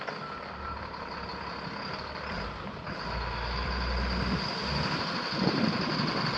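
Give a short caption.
Caterpillar C7 inline-six diesel of a 2005 Chevrolet C6500 box truck running.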